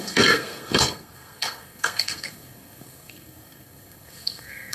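Scattered clicks and knocks of spoons and dishes being handled to eat biryani, several in the first two seconds, then quiet apart from a faint click near the end.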